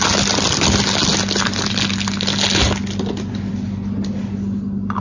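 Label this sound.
plastic bag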